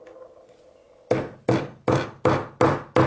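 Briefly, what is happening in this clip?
Maul tapping a metal snap setter on a granite slab, setting snap hardware in leather: three runs of quick sharp taps.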